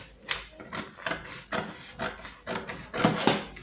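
Scissors snipping through a paper pattern, a run of short cuts about two a second with paper rustling, the loudest cuts a little after three seconds in.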